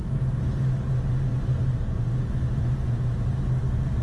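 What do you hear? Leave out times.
A car's cabin at steady highway speed: a constant low drone from engine and tyres under a broad rush of road and wind noise, holding even throughout.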